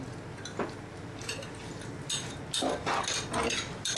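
Plastic rice paddle and metal spoon clicking and scraping against each other and the wooden sushi tub as vinegared rice is mixed. The short clicks are scattered, and thicker in the second half.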